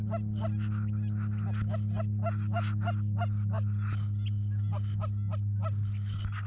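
Rapid Canada goose honks and clucks, about three short notes a second, from hunters' goose calls and the geese working toward the decoys, over a steady low hum.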